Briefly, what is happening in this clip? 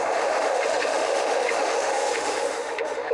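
Radio-controlled toy wheel loader's electric drive motors and gears whirring steadily as it drives over gravel.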